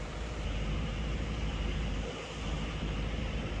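A boat's engine running steadily, a loud low drone under a rushing noise; the low drone dips briefly about halfway through.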